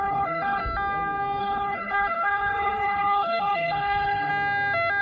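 Ambulance siren sounding loudly: a two-tone siren that holds one note for about a second, then flicks quickly back and forth between its two notes, repeating every second and a half or so.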